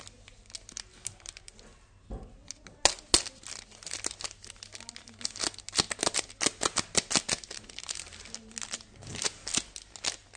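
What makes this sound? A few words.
candy wrapper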